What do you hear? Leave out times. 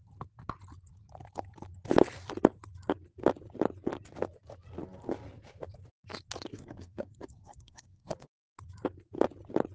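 Close-miked crunching and chewing as bites are taken from a hard grey block.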